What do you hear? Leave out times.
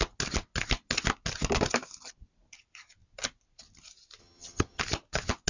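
Tarot cards being shuffled by hand, in several runs of rapid flicking clicks with short pauses between.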